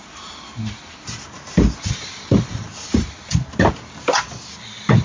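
Footsteps on wooden boards: a run of soft, irregular thuds about half a second apart, starting about one and a half seconds in.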